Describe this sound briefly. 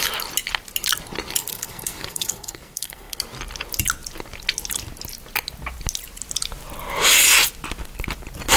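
Close-miked chewing of squid ink pasta with shrimp: wet mouth sounds and a dense run of small clicks and crackles.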